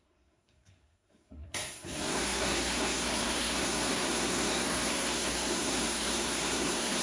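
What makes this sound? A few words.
pressure washer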